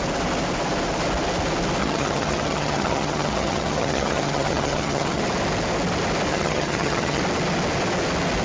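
Steady drone of an aircraft engine and rotor, even and unbroken, with a faint low hum. No explosion or impact stands out.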